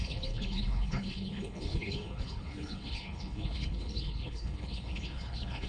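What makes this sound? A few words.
rooster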